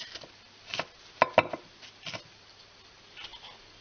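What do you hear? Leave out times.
Lumps of dug-up lead and rusted iron being handled and set down on kitchen paper.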